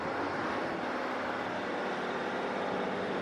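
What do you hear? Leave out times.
Northern Class 150 diesel multiple unit pulling away from the platform.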